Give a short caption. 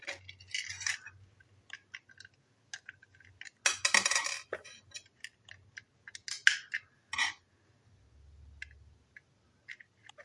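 A small plastic toy train truck and its parts being handled and taken apart with a small screwdriver: scattered clicks, taps and light clatters of plastic and small metal pieces, with a few louder clatters.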